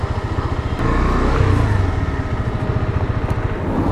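KTM 390 Adventure's single-cylinder engine running at low revs, a rapid, even pulse of firing strokes that gets a little louder about a second in.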